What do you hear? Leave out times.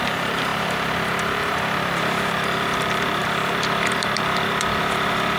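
A cat crunching dry kibble.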